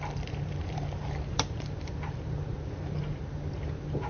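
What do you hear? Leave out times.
A person chewing a bite of breaded fried chicken drumstick: soft, scattered crackles of the crust.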